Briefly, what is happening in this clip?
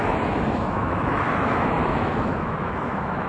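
A train passing close by.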